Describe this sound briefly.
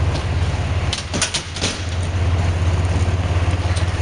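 Fire truck's diesel engine running with a deep, steady drone.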